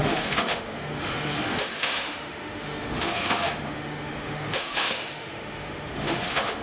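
Guillotine shear cutting sheet metal into strips, one cutting stroke about every one and a half seconds, each a quick pair of sharp metallic clacks, over a steady low hum from the machine.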